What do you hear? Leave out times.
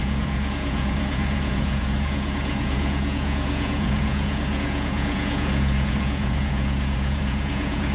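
7.3L Godzilla Ford V8 running on an engine dyno with open long-tube headers, idling steadily.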